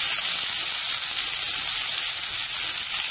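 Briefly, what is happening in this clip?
Onions and crushed garlic sizzling steadily in hot mustard oil in a metal kadai, stirred with a metal spatula that clicks and scrapes against the pan now and then.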